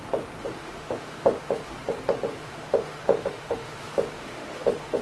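Dry-erase marker writing on a whiteboard: a quick, irregular run of short strokes and taps, several to the second, one for each pen stroke of the lettering.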